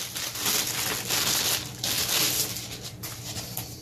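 Clear plastic packaging bag crinkling and rustling in irregular bursts as a keyboard is worked out of it, loudest about two seconds in.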